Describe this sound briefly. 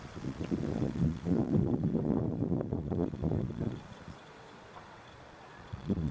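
Wind buffeting the camera microphone in gusts.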